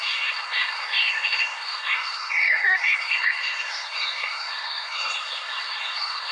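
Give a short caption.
Birds chirping and singing in short, varied phrases over a steady, high, pulsing insect trill.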